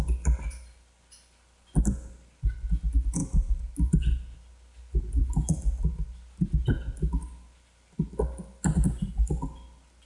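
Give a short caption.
Computer keyboard typing in quick bursts of keystrokes separated by short pauses.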